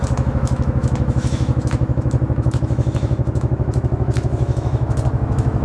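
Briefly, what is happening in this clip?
An engine running steadily with a fast, even pulse.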